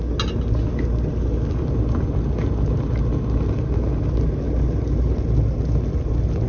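Pot of soup with mushrooms, winter melon and pork belly simmering, a steady low bubbling, with one light click about half a second in.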